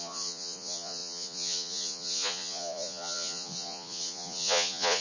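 A cloth wiping marker writing off a whiteboard: a run of faint, short rubbing swipes, with two sharper strokes near the end.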